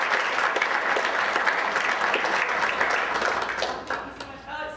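Church congregation applauding, a dense patter of many hands clapping that dies away about four seconds in.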